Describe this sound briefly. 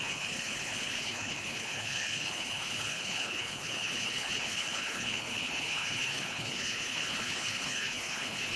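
Electric shaver buzzing steadily as it is run over a freshly shaved scalp.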